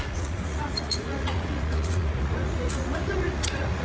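Steady low rumble of buses and street traffic, with a few short clinks of a spoon against a soup bowl, the sharpest about a second in. Quiet voices in the background.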